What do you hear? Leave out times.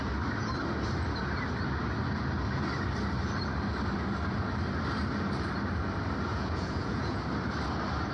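Freight cars rolling past on the rails.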